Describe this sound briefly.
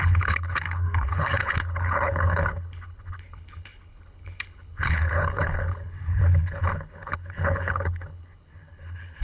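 Paintball marker firing sharp single pops and short quick runs of shots, heard close up from a camera mounted on the marker, over a steady low rumble and rustling from handling the gun.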